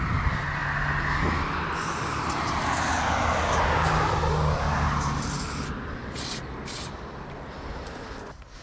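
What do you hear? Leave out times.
Road traffic.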